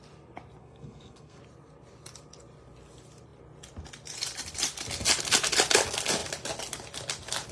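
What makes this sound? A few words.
card pack wrapper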